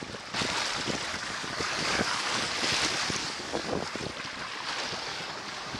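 Bow wave rushing and splashing along the hull of a Mudhen sailboat under sail in about 15 mph of wind, with gusts buffeting the microphone.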